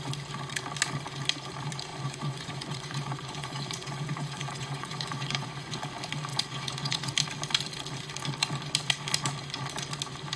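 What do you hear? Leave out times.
Fireplace fire crackling: a steady hiss with frequent sharp pops and crackles throughout, over a steady low hum.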